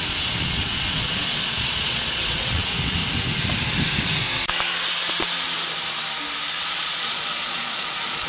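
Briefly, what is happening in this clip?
Electric angle grinder with a sanding disc running over stainless steel sheet: a continuous high scraping hiss that shifts in strength as the disc is pressed and moved, roughening the steel's surface.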